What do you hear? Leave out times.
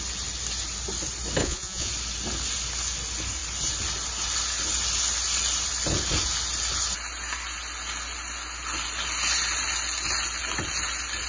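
Garlic, green onion and dried kimchi sizzling in oil in a stainless steel wok while a silicone spatula stirs them, a steady frying hiss with small crackles.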